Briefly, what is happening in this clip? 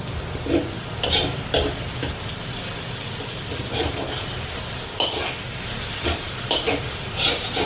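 A metal spatula stirring and scraping chicken and onion in a large metal wok, with irregular clanks and scrapes against the pan over a steady sizzle of frying.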